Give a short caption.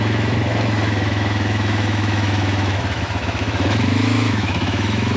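Motorcycle engine running steadily under way.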